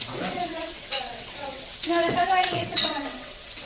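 Sausages and meat sizzling on a tabletop grill pan, with cutlery clinking against plates and the pan. One sharp clink about three seconds in is the loudest sound.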